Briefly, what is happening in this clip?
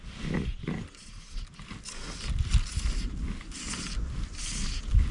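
Fly line being stripped in by hand through the fly rod's guides.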